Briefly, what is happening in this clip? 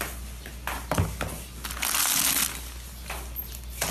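Plastic shopping bag and packaging crinkling and rustling as things are unpacked and handled, with a few sharp knocks of plastic.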